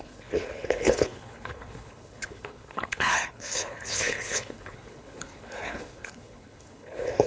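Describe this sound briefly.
Close-up eating sounds.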